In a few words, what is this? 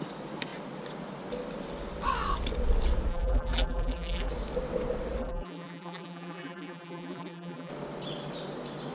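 woodland ambience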